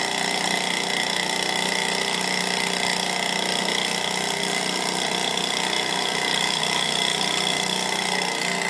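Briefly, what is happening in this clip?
Small twin-cylinder Stirling engine started with a flick of the flywheel.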